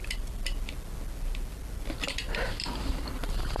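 Shrink-wrapped cardboard box being handled: faint clicks and crinkling of plastic film, with a louder stretch of crinkling a little past the middle.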